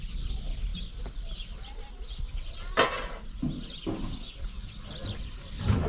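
Animal calls: two brief louder calls about two and a half and five and a half seconds in, over many short high chirps of small birds and a low rumble.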